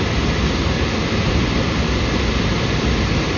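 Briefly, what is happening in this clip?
Steady rushing of Chitrakote Falls, the Indravati River pouring over a rock cliff into the pool below.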